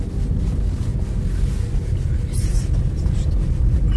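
Car cabin noise while driving: the steady low rumble of the engine and tyres on the road.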